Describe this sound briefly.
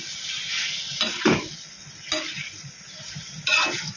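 Liver pieces sizzling in hot oil and masala in a pan, the sizzle slowly easing off.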